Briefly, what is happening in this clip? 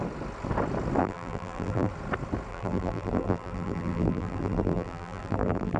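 International DT466 six-cylinder turbo diesel engine running as the S2500 floater truck drives across a field, with irregular loud spikes of noise over it.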